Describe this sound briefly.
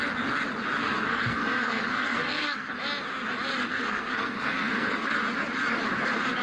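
A large flock of domestic ducks quacking all at once in a dense, unbroken din of overlapping calls, with a few single calls standing out now and then.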